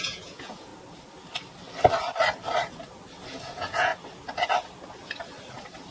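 Chef's knife cutting raw ahi tuna into cubes on a wooden cutting board: irregular knocks as the blade chops through the fish and meets the board.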